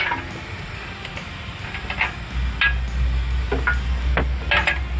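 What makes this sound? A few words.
air hammer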